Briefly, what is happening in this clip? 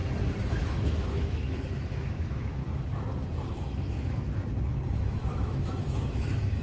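Freight train cars rolling past close by: a steady, loud rumble of steel wheels on rail as tank cars give way to double-stack container well cars.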